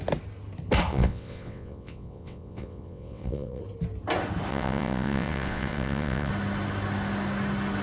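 Beko WTK104121W front-loading washing machine in its eco 60°C cycle: a few knocks from the turning drum, then about four seconds in a steady hum and rushing-water noise start suddenly and run on as the machine moves into its first intermediate spin.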